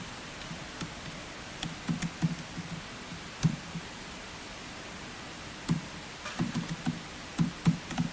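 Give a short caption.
Typing on a laptop keyboard: scattered, irregular soft knocks and clicks over a steady hiss.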